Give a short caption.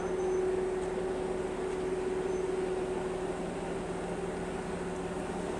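Steady hum of idling DSB IC3 diesel multiple units as one trainset creeps up to another for coupling, with a constant mid-pitched tone running through it.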